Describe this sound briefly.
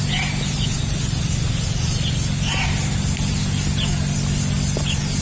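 Outdoor park ambience: a steady low hum with a few faint, brief bird chirps.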